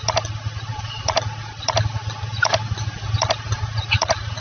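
Computer mouse clicking: about six short single clicks, one roughly every 0.7 s, over a faint low steady hum.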